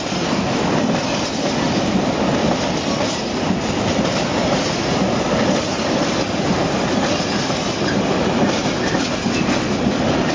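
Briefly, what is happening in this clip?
Freight wagons (covered wagons and grain hoppers) rolling past at a level crossing: a steady rumble of steel wheels on the rails, with clacking as the wheels pass over the rail joints.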